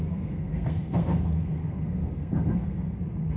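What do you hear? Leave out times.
Train running on rails.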